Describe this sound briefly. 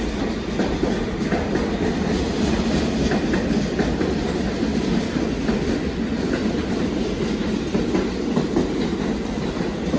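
A New York City subway train pulling out and accelerating past: its traction motors give a rising whine, and the wheels rumble and clatter over the rail joints. The sound builds to a loud passing rumble.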